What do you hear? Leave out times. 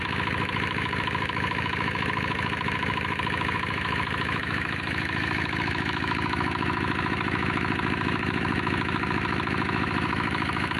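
Single-cylinder diesel stationary engine running steadily, belt-driving an Oshima plunger pump for a power sprayer, with a steady whine over the engine's rapid firing beat.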